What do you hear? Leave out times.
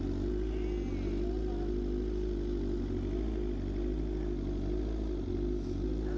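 Superbike engine running at low revs, a steady even engine note as the bike idles and rolls slowly.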